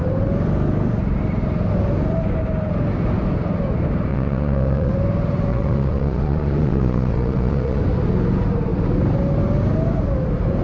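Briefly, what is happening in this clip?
Go-kart engine running hard, its pitch rising and falling again and again as the kart speeds up and slows through the track's corners.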